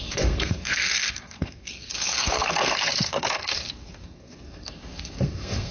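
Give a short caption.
Water rushing and draining through a homemade toilet-flushing rig of plastic pipes, in uneven surges.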